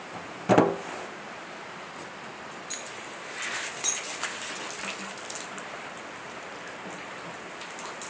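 A single sharp clank about half a second in, as a filler cap is closed on a single-cylinder diesel engine's tank. Then, from about two and a half seconds in, water runs from a hose into the engine's cooling-water hopper, splashing and trickling for a few seconds.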